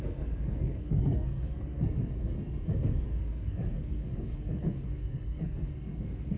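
Train running along the track, heard from inside the carriage: a steady low rumble of wheels and running gear with occasional knocks.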